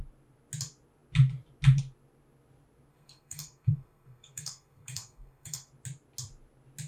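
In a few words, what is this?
mouse click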